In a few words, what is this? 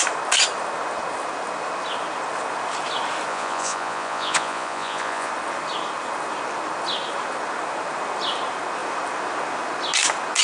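camera shutter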